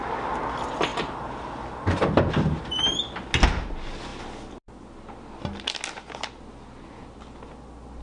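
A few scattered knocks and clicks, with a short rising squeak about three seconds in, and quieter clicks later on.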